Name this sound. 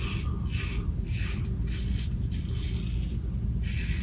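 razor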